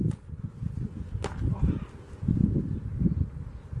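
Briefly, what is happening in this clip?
Boxing gloves smacking as punches land during sparring, in sharp, scattered hits at irregular moments. Under them runs a low, uneven rumble of wind on the microphone.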